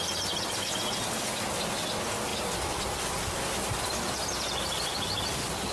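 Steady rain falling on broad leaves and foliage. A bird's rapid high chirping trill at the start and again about four and a half seconds in.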